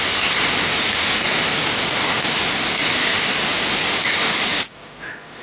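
Chicken pieces sizzling in a hot wok while a metal spatula stir-fries them, clicking and scraping against the pan several times, once sharply. The sizzling cuts off suddenly about four and a half seconds in, leaving only faint sounds.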